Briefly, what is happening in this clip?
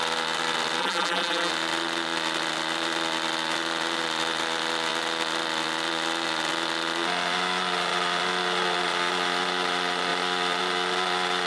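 Enya 30SS two-stroke glow model engine.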